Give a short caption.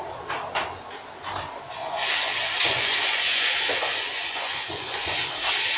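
A few faint clicks.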